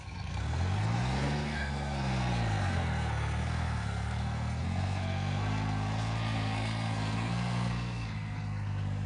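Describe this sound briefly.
New Holland tractor's diesel engine pulling a heavily loaded trolley.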